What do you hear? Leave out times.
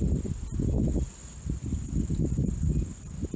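Insects droning steadily at a high pitch.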